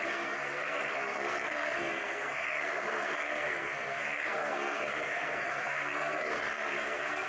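Motorcycle engines running at high, steady revs as riders circle inside a steel-mesh globe-of-death cage, the pitch wavering up and down slightly as they loop round.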